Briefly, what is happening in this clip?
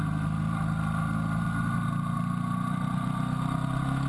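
Motorcycle engine heard on board the bike, running steadily through bends, its pitch slowly rising and falling with the throttle.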